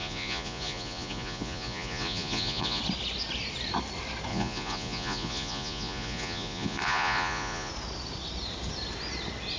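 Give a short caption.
Dog panting during bite-sleeve work.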